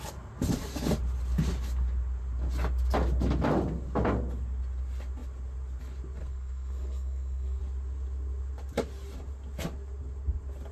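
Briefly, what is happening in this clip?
Cardboard boxes being handled and shifted, with scraping and rustling and several sharp thumps of heavy bound books and magazines being set down.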